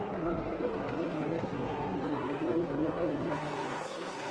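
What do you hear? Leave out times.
Several historic Formula 1 race car engines at racing speed. Their pitch falls as the cars brake and downshift into a corner.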